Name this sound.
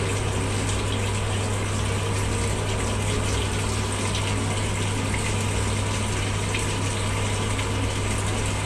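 washing machine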